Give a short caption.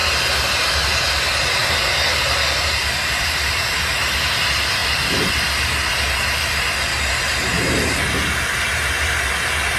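Oxy-fuel hand torch flame hissing steadily as it heats glass on a glass lathe, over a low steady hum.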